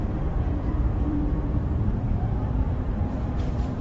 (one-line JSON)
{"title": "Köln, Hans-Böckler-Platz", "date": "2011-09-20 22:25:00", "description": "night ambience, pedestrians, bikers, cars and trains", "latitude": "50.94", "longitude": "6.93", "altitude": "54", "timezone": "Europe/Berlin"}